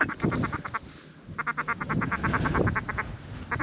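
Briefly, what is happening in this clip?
Mallard duck calls.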